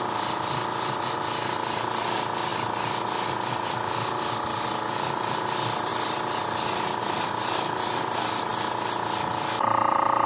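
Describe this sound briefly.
Compressed-air tool hissing steadily.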